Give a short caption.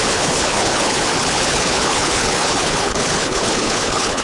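Firecrackers packed inside a burning Ravan effigy going off in a dense, very loud barrage that merges into one continuous roar.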